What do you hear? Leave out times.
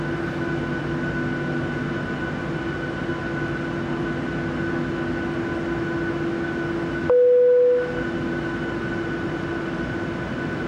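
Airliner's jet engines running at taxi power, heard inside the cabin as a steady hum with several held tones.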